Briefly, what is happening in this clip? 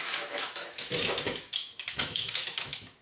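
Steel parts of an M1 Garand's receiver and operating rod clicking and knocking irregularly as the barreled action is lifted, turned and set on a wooden bench during reassembly.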